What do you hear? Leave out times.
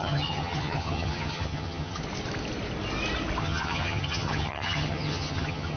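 Water trickling and dripping from a wet cast net as it is hauled out of a pond and carried up the bank.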